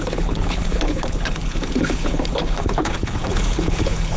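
Wind rumbling on the microphone, with scattered small knocks and splashy noises over it.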